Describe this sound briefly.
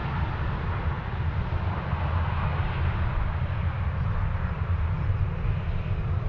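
Boeing 737-800 airliner's CFM56-7B jet engines during the landing roll, spoilers up.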